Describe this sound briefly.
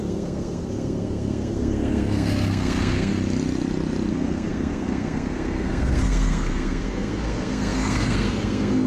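Street traffic: cars and motorcycles passing one after another, each engine swelling and fading, over a steady hum of running engines.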